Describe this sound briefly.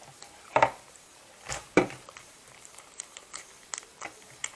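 Butter naan being torn apart by hand: a few short, crackly tears.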